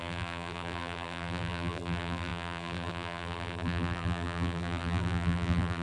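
Steady rushing of running floodwater, with wind buffeting the microphone in low gusts that come more often from about three and a half seconds in.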